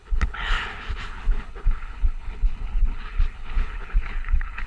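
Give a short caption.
2013 Trek Rumblefish Pro mountain bike ridden over dirt singletrack, heard from a chest-mounted camera: tyre noise on the dirt, the bike rattling, a few sharp clicks, and low thumping bumps on the microphone.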